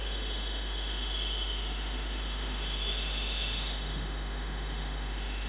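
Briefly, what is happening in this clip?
Steady low electrical hum, with faint high-pitched tones coming and going.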